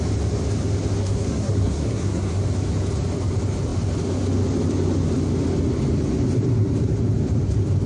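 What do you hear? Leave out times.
Cabin noise of a Bombardier Dash 8 Q400 turboprop airliner during its landing, heard beside the wing: a steady, loud propeller and engine drone with a deep low hum.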